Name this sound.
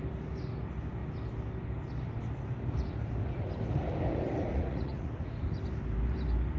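tractor engine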